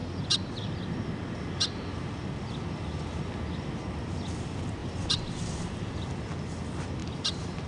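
A bird giving four short, sharp, high chirps, spaced one to three and a half seconds apart, over a steady low rumble of background noise.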